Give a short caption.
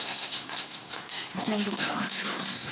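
Small dogs playing on a hardwood floor, their claws clicking and scrabbling in quick runs, with a few short whimpers.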